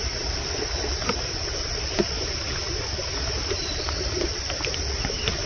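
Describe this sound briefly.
Steady high-pitched insect chorus over trickling stream water.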